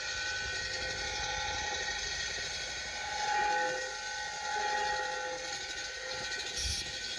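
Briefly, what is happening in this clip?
Parkside PKBM 1800 A1 1800-watt core drill running a large diamond core bit into a concrete block, held freehand: a steady motor whine with a few clear pitched tones.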